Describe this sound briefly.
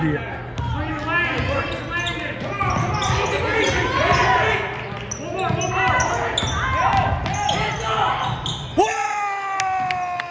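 A basketball bouncing and being dribbled on a hardwood gym floor, among voices of spectators and players talking in the echoing gymnasium.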